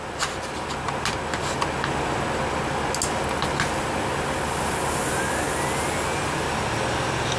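WD Caviar Blue hard drives running with a steady hum and a scatter of sharp clicks in the first half. About five seconds in comes a faint rising whine, and the hum grows a little stronger afterwards, as with a drive spinning up again. The drives are spinning up and down repeatedly during use.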